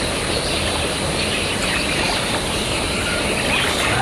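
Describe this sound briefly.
Outdoor nature ambience.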